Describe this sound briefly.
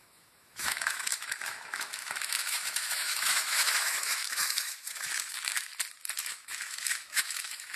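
Glossy magazine pages being crumpled and torn by hand.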